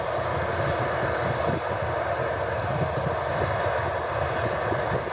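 Steady rumble of potato harvest machinery working in the field: a tractor pulling a Double L 973 potato harvester, with ten-wheel trucks running alongside it. No single event stands out.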